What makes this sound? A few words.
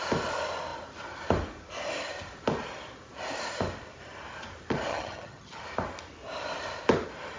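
breathing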